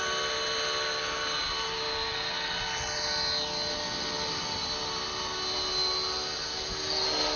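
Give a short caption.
Radio-controlled model Apache helicopter flying low, its motor and rotor giving a steady whine.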